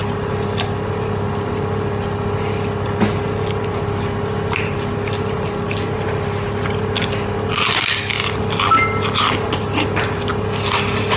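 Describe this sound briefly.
Close-up crunching and chewing of crisp food.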